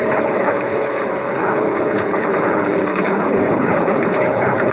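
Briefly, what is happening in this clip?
A four-wheel drive's engine running at low revs, heard from inside the cabin as the vehicle crawls over creek-bed rock, with the crunch and knock of tyres and suspension on stone.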